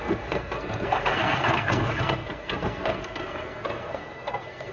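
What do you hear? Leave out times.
Running noise inside a limited express electric train, played back sped up.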